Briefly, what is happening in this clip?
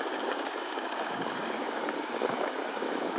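Diesel engine of a Kubota SVL97-2 compact track loader running steadily.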